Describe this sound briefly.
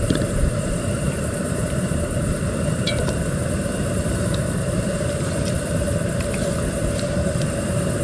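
Portable camping gas stove burner running with a steady rumbling roar, heating the pan before frying. A few sharp metal clinks of cookware come through over it.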